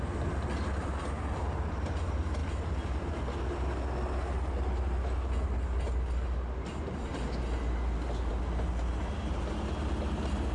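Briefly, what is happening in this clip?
MBTA commuter rail train of bilevel coaches rolling slowly through a set of switches, giving a steady low rumble with irregular clicks as the wheels pass over rail joints and switch frogs.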